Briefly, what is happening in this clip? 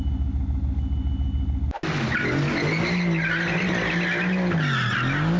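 Mercedes-AMG GT S twin-turbo V8 running with a steady low rumble.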